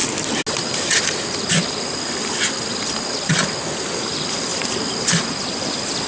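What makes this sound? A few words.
hoe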